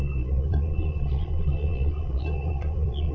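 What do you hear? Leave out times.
Steady low outdoor rumble at the waterfront, with faint short high-pitched tones scattered through it.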